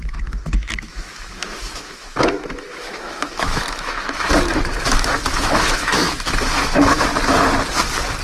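Mountain bike rolling over dry fallen leaves and a stony dirt trail: crunching tyre noise with many small clicks and rattling knocks, getting louder and busier about halfway through.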